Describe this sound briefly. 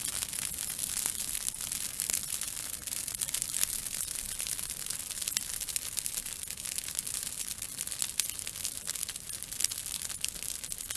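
Wood fire of burning twigs crackling steadily, with frequent small pops and snaps over a constant hiss.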